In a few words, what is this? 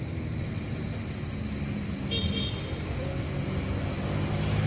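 vehicle engine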